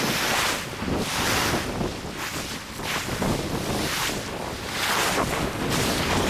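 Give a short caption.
Surf breaking and washing up the shore, with wind gusting across the microphone in uneven swells.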